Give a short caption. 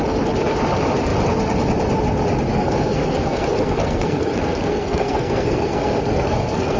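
Bicycle rolling along the trail: steady tyre hum and rushing wind on the microphone.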